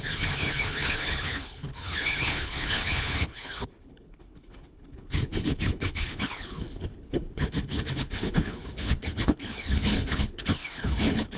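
Cordless drill with a 7/32 in (5.5 mm) bit drilling out the spot welds in a Triumph GT6 Mk2's steel windscreen frame. It runs steadily for about four seconds, pauses, then runs in short bursts.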